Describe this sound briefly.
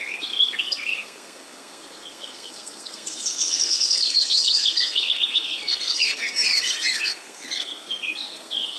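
Jungle babblers calling in overlapping bouts of high, squeaky chattering and quick trills, with short lulls between bursts.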